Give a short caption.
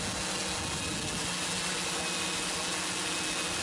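A drone's motors and propellers droning steadily in flight, a steady whine of several tones over a rushing noise.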